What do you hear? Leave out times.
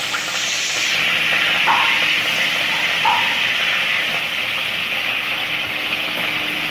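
Pork pieces sizzling in a stainless steel kadai, a steady frying hiss, with a metal spoon clinking and scraping against the pan a few times as the meat is stirred.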